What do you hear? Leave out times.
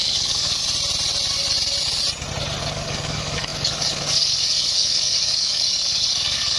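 Homemade engine-driven table circular saw ripping mahogany boards.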